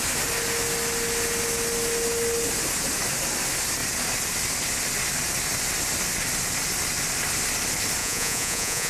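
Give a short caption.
Hamburger frying in a pan, a steady sizzling hiss.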